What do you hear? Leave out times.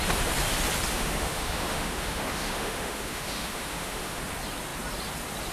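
Wind and sea noise around a small open boat: a steady low rumble under a rushing hiss, with faint short high clicks scattered through it.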